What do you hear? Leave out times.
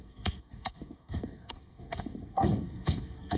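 Garlic being pounded in a mortar with a pestle.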